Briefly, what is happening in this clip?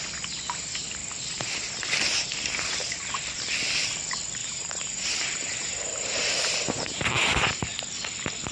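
Red tilapia feeding at the water surface on floating pellets: scattered faint splashes and pops.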